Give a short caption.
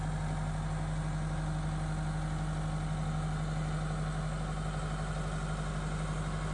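Trailer-mounted 420 cfm road compressor running at a steady idle, a constant low engine hum.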